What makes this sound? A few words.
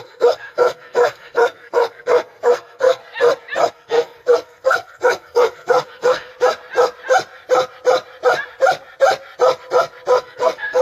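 dog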